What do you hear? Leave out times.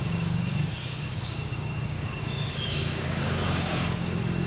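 Baby long-tailed macaque squealing.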